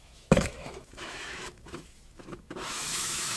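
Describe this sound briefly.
Gloved hands handling white cardboard packaging: card rubbing and rustling.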